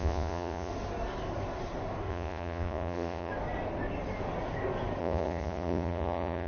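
MTR Kwun Tong line C-train heard from inside a passenger car while running: a steady rumble of wheels and running gear on the rails, with a thin high squeal for a couple of seconds and a single knock about two and a half seconds in.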